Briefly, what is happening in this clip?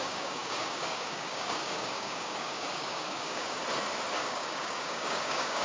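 Steady rushing of a waterfall, even and unbroken.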